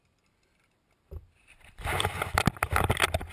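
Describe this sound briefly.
Water splashing and lapping in irregular bursts against a kayak and its camera at the waterline.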